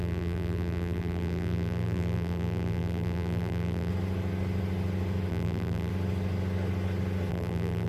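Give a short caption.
Boat engine running steadily under way.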